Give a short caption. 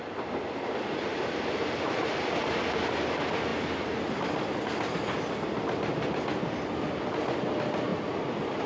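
Long container freight train rolling past.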